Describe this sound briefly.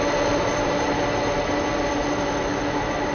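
Boeing 747-400's four turbofan engines running at low power with a steady whine over a rushing noise as the jet taxis.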